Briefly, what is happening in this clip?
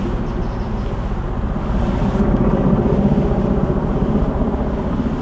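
A golf driver strikes a ball off a tee.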